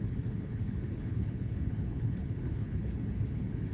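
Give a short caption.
Steady low rumble of a Boeing 787-8's cabin noise, engine and airflow heard from a window seat as the airliner descends through cloud.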